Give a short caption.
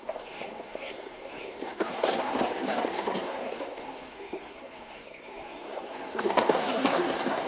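Waves washing against a rock breakwater.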